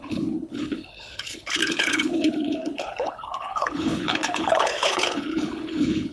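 Lassi ladled from a steel pot into a glass: liquid pouring and splashing, with light clinks of the steel ladle against the pot.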